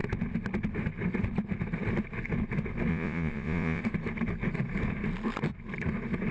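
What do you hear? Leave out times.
Loud, steady, muffled rush of wake water and wind at speed on a kneeboard, picked up by a board-mounted GoPro HD Hero 2 inside its waterproof housing. Under it runs the steady drone of the tow boat's motor.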